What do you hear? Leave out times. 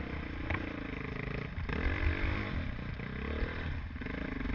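Single-cylinder dual-sport motorcycle engine climbing a rough dirt trail, its pitch rising and falling again and again as the throttle opens and closes. Wind rushes over the helmet-mounted microphone.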